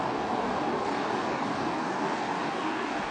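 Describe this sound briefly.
Ocean surf breaking on a sandy beach.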